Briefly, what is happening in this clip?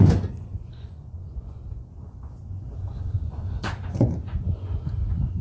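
Knocks and clunks on a pickup truck's tailgate and bed.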